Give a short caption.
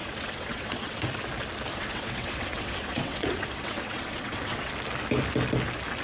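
A pot of rice and vegetables simmering under a glass lid: a steady bubbling hiss.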